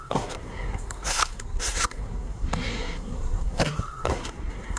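Sharp knocks and clicks as foam darts from a ZWQ S200 spring-powered Nerf pistol are fired and strike a wooden target board, over a steady low rumble.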